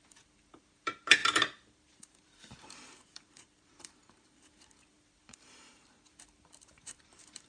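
A metal guitar control plate, with its pots and blade switch, being handled and turned over by hand: a loud metallic clink about a second in, then softer rustling and light clicks.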